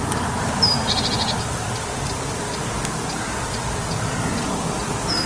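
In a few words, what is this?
bird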